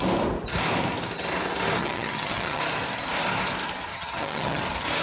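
Forklift engine running steadily at idle. It cuts in abruptly just after the start.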